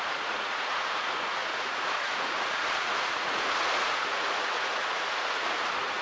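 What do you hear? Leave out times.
Rush of wind over the onboard camera of a Bixler 1.1 foam FPV plane in flight, a loud steady noise that swells and eases slowly.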